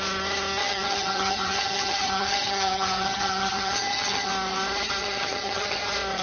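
Maxy's Cinco 2.0 nitro engine running steadily through its break-in, a high buzzing drone whose pitch wavers slightly. A trigger spray bottle hisses in quick repeated squirts over it.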